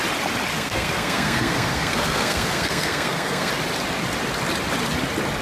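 Shallow sea water lapping and washing over rocks, a steady wash of small waves.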